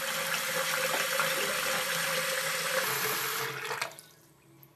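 Bathroom basin tap running into a clogged sink, the stream splashing into water pooled over the slow drain; the tap is shut off about three and a half seconds in and the rush stops.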